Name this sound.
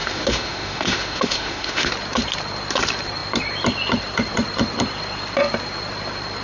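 knocking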